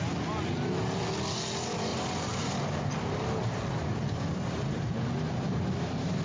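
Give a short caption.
Several demolition derby street stock car engines running and revving at once, rising and falling in pitch, with occasional bangs of cars colliding.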